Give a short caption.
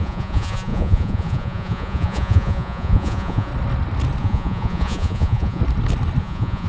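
Wind buffeting the microphone of a camera on a moving bicycle: a steady low rumble with road noise and scattered clicks and rattles.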